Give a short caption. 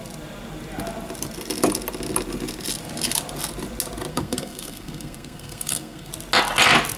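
Scattered light clicks, taps and short scrapes of hands and a metal tool working on a smartphone's frame.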